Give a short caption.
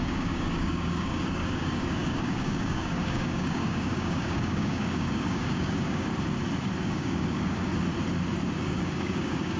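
Kubota DC-105X combine harvester's diesel engine running steadily: a constant low drone under a dense, even machine noise that does not change.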